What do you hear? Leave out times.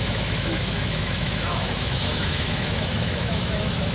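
Republic Seabee amphibians' single pusher piston engines running as the planes taxi on the water, a steady low rumble, with scattered voices over it.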